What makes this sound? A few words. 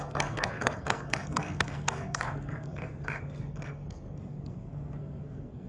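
clapping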